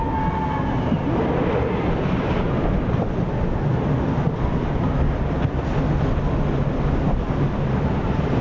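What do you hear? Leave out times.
Boat engine running steadily under a loud, dense rushing noise.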